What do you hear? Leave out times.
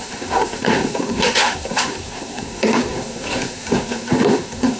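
Irregular clicks, knocks and rustles of hands hooking a wire through the holes of a car's wheel-arch liner and pulling the liner back.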